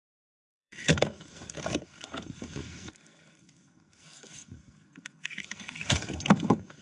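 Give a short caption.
Fishing gear being handled on a kayak: irregular clicks, rattles and knocks.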